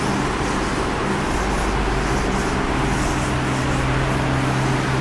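Steady engine noise of a motor vehicle running, with a low hum that strengthens about three seconds in, over the brushing of a duster wiping a chalkboard.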